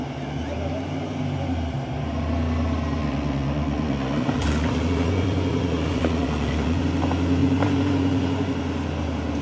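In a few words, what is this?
car engine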